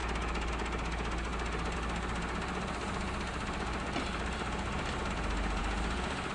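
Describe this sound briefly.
Volvo EW145B wheeled excavator's diesel engine running steadily as it digs.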